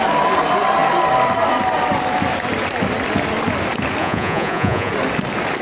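Audience applauding steadily, with a voice calling out over the clapping for the first two seconds or so.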